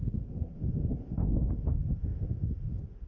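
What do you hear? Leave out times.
Wind buffeting a handheld camera's microphone: an irregular low rumble with a few brief knocks.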